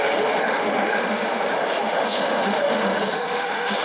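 Close wet chewing and slurping of chow mein noodles, with a few short smacks and clicks.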